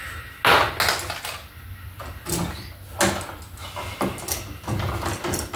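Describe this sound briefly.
Pliers and stiff copper wires clicking and scraping against a wall switch and its electrical box as the wires are bent and hooked onto the switch terminals. Irregular small clicks and rustles.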